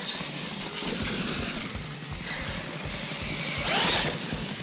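Radio-controlled monster trucks driving over dirt: a steady motor whine and tyre noise. About four seconds in, one truck revs hard, the loudest moment.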